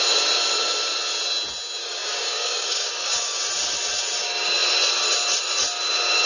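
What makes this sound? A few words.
chop saw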